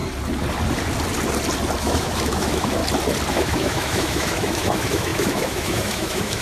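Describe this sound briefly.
Motor water taxi's engine running slowly close by, with water sloshing against the hulls and wind on the microphone.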